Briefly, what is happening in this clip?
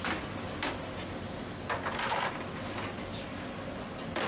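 Bakery kitchen work: scattered knocks and clinks of trays and utensils being handled, a few ringing briefly, over a steady low hum.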